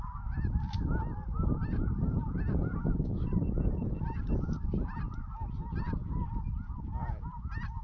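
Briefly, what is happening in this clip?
A flock of snow geese calling.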